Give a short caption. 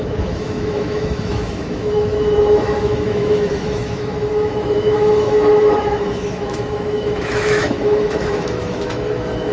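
Amtrak Acela Express trainset sounding its multi-tone horn, a short blast, a longer blast and a brief toot.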